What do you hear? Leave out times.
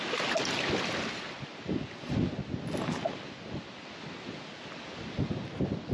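Wind and water lapping around a fishing boat.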